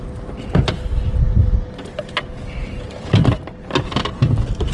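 Sharp knocks and clatter from handling gear and a caught blue catfish in a fishing boat, the loudest knock about three seconds in, with low thuds among them. A faint steady hum runs underneath.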